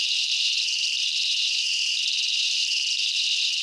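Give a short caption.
Chorus of insects: a high, shrill drone with an even pulsing layered just above it.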